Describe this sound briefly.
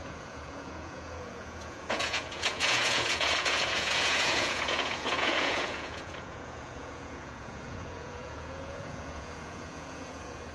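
Cat tracked excavator's diesel engine running steadily with a hydraulic whine, broken by several spells of rattling gravel as the bucket digs out railway track ballast and tips it into a steel dump trailer.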